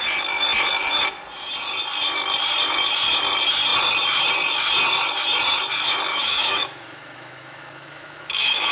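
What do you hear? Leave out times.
Bench grinder's stone wheel grinding the steel blade of a meat cleaver made from leaf spring.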